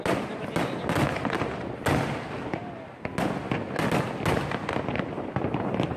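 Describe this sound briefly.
Aerial fireworks display: many shells bursting in close succession, a continuous run of bangs and crackling with no letup.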